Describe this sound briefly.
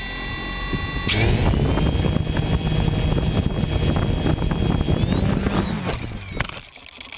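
Drone's electric motors and propellers spinning up while it sits on the ground.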